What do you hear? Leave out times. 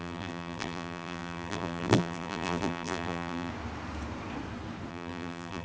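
Scattered clicks, taps and knocks of a screwdriver and the plastic casing and ink-tank parts of an Epson L120 inkjet printer as it is screwed and snapped back together.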